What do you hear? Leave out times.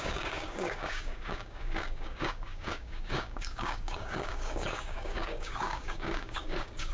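A person chewing crushed ice: a dense, continuous run of crisp crunching bites.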